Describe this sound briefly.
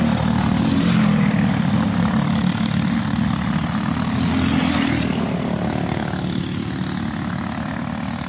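Pack of Briggs & Stratton LO206 four-stroke single-cylinder racing karts running at race speed, their engines swelling and fading as they pass close by several times.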